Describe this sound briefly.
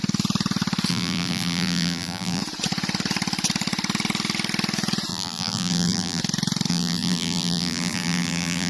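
Small motorcycle engine running steadily under load as it tows a plough through the soil by rope.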